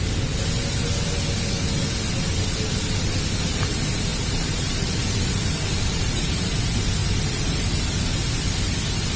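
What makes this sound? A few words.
hiss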